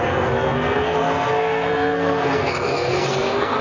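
Drag race car engine held at high revs, its pitch wavering up and down, with tires squealing, as in a burnout before a pass.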